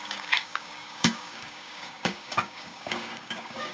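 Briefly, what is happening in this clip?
Steel spoon clinking and scraping against an aluminium pot as ground masala paste is stirred into brinjal pieces frying in oil, with a faint sizzle underneath.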